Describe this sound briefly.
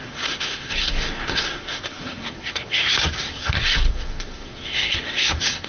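Stiff art cards being flipped through and handled: faint rustles and slides of card stock, with a few sharper flicks.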